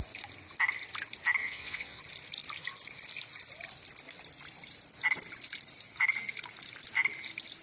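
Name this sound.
frog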